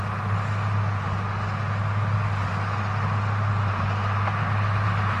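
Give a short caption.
Ford 8830 tractor's diesel engine running steadily under load while pulling a New Holland BB940 large square baler through a hay windrow, a constant low drone that slowly grows louder as the rig approaches.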